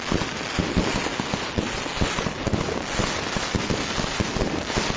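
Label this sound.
fireworks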